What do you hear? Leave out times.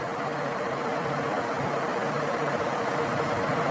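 Steady mechanical whir with a faint constant hum, opening with a short thump and high squeak.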